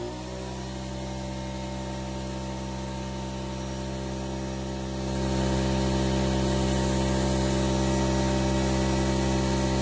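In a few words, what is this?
blower motor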